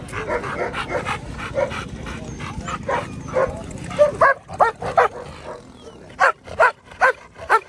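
Dog barking repeatedly: a dense run of barks over a low rumble, then three sharp barks about four seconds in and four more near the end.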